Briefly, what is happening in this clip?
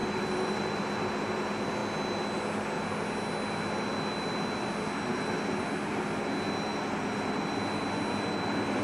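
High-speed router spindle on an industrial robot arm running steadily as it mills a white foam block, a constant high whine over the hiss of the cutting.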